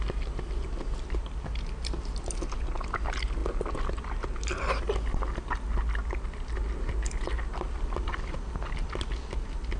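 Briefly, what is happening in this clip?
A person biting and chewing colourful jelly.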